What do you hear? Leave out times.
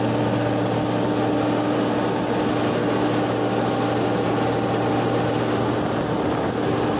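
Portable car crusher's engine running revved up, driving the hydraulic pump while the control handles are worked to raise the cylinders.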